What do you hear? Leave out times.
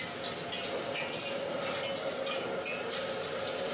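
Steady roar of a high-powered gas wok burner at full flame, with the metal ladle scraping and clinking against the carbon-steel wok as oil and beaten egg are worked in it.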